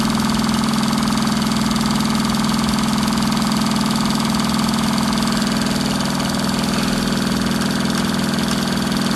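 Homemade walking-beam Stirling engine and the small alternator it drives, running steadily at speed with an even mechanical hum while under load charging a power bank.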